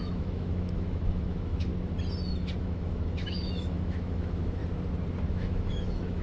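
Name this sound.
duck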